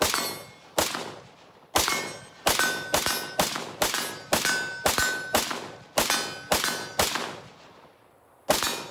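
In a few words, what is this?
rifle gunfire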